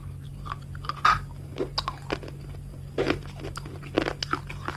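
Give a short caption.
Close-miked biting and chewing of a very hard piece of baked red clay bar: sharp, irregular crunches come in bursts as pieces are bitten off and ground between the teeth, with short pauses between.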